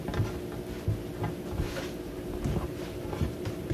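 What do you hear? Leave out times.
Scattered soft knocks and thumps.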